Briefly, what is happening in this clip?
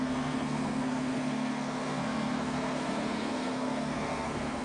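Engine of an old truck-mounted mobile crane running steadily, powering the crane.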